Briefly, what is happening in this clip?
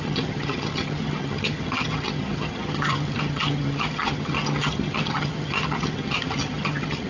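A person chewing a mouthful of kimbap: soft, irregular mouth clicks and small crunches, with the lips closed.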